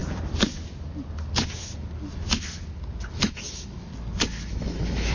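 Brush cutter engine running with a steady low rumble, and sharp cracks about once a second.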